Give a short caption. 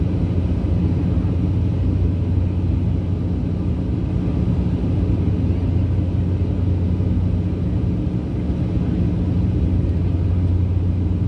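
Cabin drone of a De Havilland Canada Dash 8 Q400's Pratt & Whitney PW150A turboprops and six-blade propellers in the climb, heard from a seat beside the wing: a steady low propeller hum over a deeper rumble.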